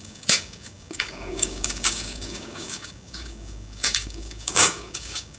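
Scissors snipping the wire stems off the backs of small paper flowers: a few sharp, separate snips, the loudest near the end, with faint rustling of the paper flowers between them.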